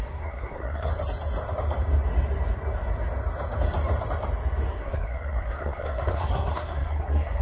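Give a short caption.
Covered hopper cars of a freight train rolling past close by: a steady rumble of steel wheels on the rails, with a few sharp clicks and clanks.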